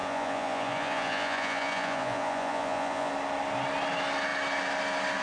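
Cooling fan of an ISDT Q6 Plus smart charger running steadily while it delivers a high charging current of about 12 to 14 A. Two faint whines rise in pitch, about half a second in and again about three and a half seconds in.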